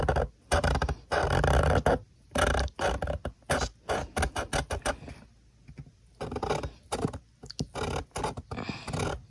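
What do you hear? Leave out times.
Black marker drawing on a printed paper sheet: scratchy strokes in short runs, broken by brief pauses.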